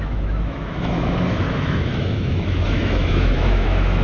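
A bus engine running as the bus approaches and passes close by, getting louder toward the end, over a broad rushing noise of traffic and wind.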